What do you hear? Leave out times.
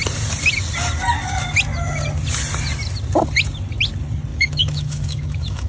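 Brooding gamefowl hen clucking over her newly hatched chicks: short, irregular clucks.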